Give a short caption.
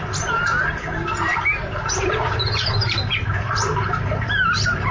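Young male white-rumped shama in spotted juvenile plumage giving its rambling practice subsong (ngriwik): a continuous run of rapid chirps, clicks and down-slurred whistles.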